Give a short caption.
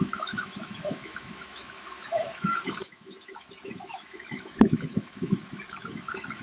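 Close-up eating sounds of people chewing fried snacks: irregular wet mouth noises and small ticks, with a few sharp clicks scattered through.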